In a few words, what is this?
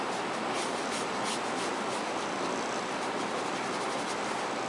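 paintbrush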